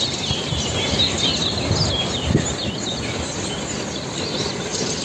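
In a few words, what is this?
rooster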